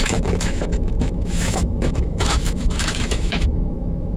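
Clear plastic die-set packaging crinkling and clicking as it is handled, with a run of crisp clicks and rustles. The sharpest click comes near the start, and the sound dies away about a second before the end.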